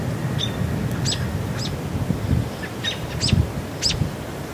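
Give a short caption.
Small birds chirping in quick clusters of short, sharp calls.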